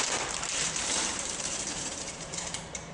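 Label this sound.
measuring cups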